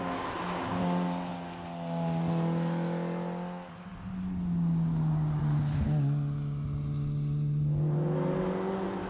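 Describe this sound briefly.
Lotus Elise 111R's Toyota 2ZZ-GE 1.8-litre four-cylinder engine driven hard, its pitch climbing and dropping several times as the car accelerates and changes gear.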